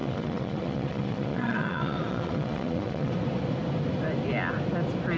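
Steady hum and hiss of a running car heard inside its cabin, with a faint constant tone. A voice murmurs faintly about one and a half seconds in and again near the end.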